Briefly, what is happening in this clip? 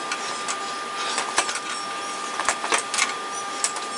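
Irregular metal clicks and clinks from hand work on a metal lathe during levelling, over a steady faint hum.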